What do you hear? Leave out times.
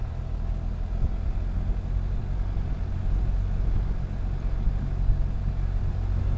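An open-top jeep's engine running as it drives along a country road, heard from on board.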